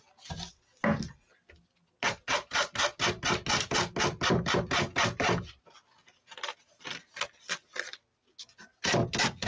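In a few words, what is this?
sanding block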